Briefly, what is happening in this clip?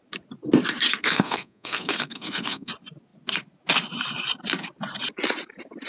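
A small sheet of origami paper being folded and creased by hand into a plum blossom: irregular crisp crackling and rustling of the paper as the petals are pressed and shaped.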